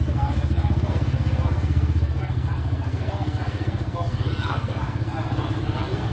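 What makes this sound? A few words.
motorcycle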